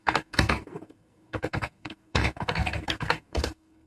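Computer keyboard being typed on: about a dozen short, sharp keystrokes in uneven clusters, with brief pauses between them.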